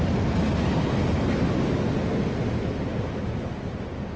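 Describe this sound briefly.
Freight train of tank cars rolling past.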